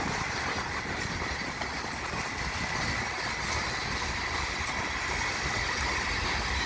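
Freight cars of a mixed freight train rolling past: a steady rumble of steel wheels on the rails.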